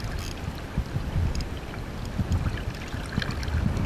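River water lapping and sloshing at the bank right beside the microphone, with irregular low rumbling surges.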